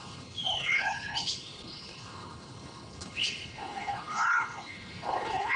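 Domestic cat meowing a few times, with short pauses between the calls: one about half a second in and two more near the end.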